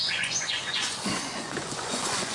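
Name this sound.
birds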